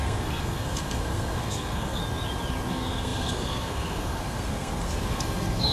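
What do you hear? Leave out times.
Birds calling in woodland: many short, high chirps and down-slurred notes, scattered and repeated, over a faint steady high tone.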